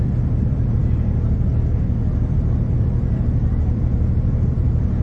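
Heard inside the cabin of a 2009 NABI 40-LFW hybrid transit bus: its Cummins ISB 6.7L diesel and Allison EP40 hybrid drive running with a steady low rumble.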